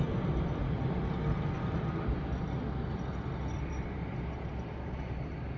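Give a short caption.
Railway train running past.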